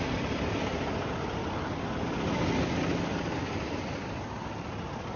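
Peterbilt semi-truck's diesel engine idling steadily, a low, even hum.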